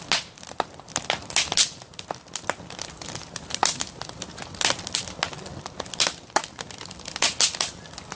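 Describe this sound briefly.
Fire crackling.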